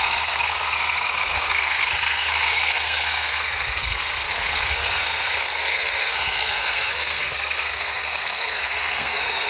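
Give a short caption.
Battery-powered electric olive harvester (GeoTech Olive Picker 400 EVO) running steadily, its comb rakes beating rapidly through olive branches with a continuous mechanical clatter.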